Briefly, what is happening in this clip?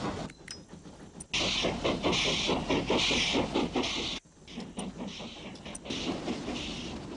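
A train running past a railway crossing: a rhythmic clatter with hissing.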